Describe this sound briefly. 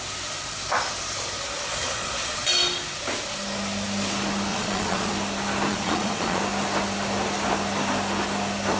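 Kitchenware knocking and clinking on the counter.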